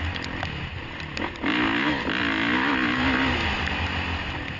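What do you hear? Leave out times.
Motocross bike engine revving up and down as it is ridden over a dirt trail.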